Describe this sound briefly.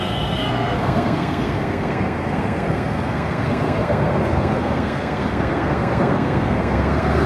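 Street traffic: cars and a city bus passing with engine and tyre noise.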